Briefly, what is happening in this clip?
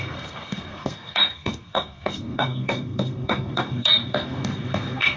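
Stone pestle knocking and grinding in a stone mortar (cobek and ulekan), crushing chillies and garlic.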